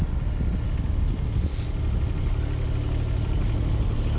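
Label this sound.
excavator engine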